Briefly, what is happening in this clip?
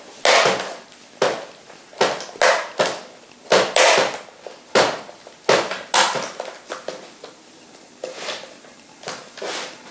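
Plastic screen bezel of a Dell Latitude E6540 being pressed back onto the display lid, its clips snapping into place in an irregular run of sharp clicks and cracks.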